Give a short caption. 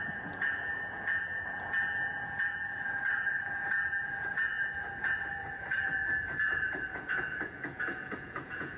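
Motorised LEGO train running on plastic LEGO track: a steady high motor whine.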